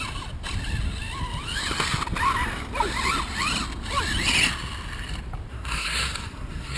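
Radio-controlled truck's motor whining up and down in short bursts as it is throttled, over a steady rumble of wind on the microphone.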